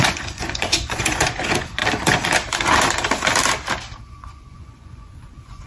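Plastic snack bag of honey butter potato chips crinkling and rustling as it is handled, a dense run of quick crackles that stops about three and a half seconds in.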